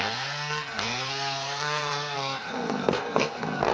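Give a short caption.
Small Maestro two-stroke chainsaw ripping lengthwise along a felled coconut palm trunk.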